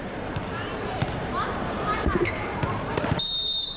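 Indoor volleyball hall: crowd hubbub with a few ball thuds and short sneaker squeaks. Near the end, a single long, steady, high whistle blast, the referee's whistle before the serve.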